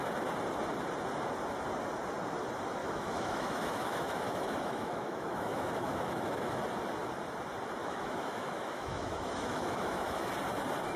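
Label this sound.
sea waves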